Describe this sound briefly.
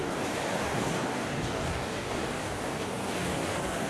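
Small waves breaking and washing onto a pebble beach, a steady surf.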